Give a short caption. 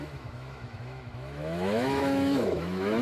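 Ski-Doo mountain snowmobile's two-stroke engine revving as it drives through deep powder.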